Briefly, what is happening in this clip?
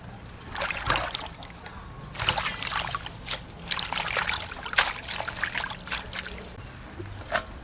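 Hands washing cucumbers and leafy greens in a metal bowl of water.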